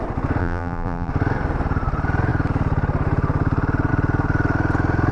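Royal Enfield Himalayan 450's 452 cc single-cylinder engine running with a steady, even pulse as the motorcycle rides along a dirt trail at a moderate pace.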